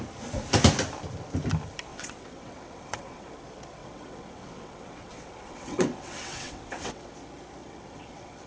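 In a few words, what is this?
knocks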